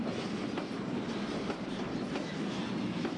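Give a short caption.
Freight train of loaded car-carrier wagons rolling past close by.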